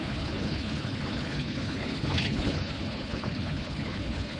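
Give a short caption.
A vehicle driving on a wet road: steady engine hum and tyre noise.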